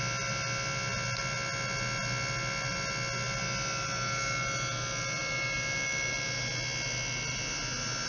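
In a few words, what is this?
ultrasonic probe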